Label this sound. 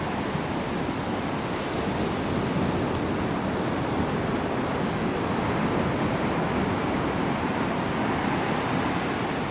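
ambient noise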